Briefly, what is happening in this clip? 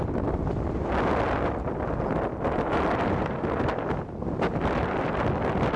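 Loud wind buffeting the microphone, a continuous rumble that swells and eases in gusts.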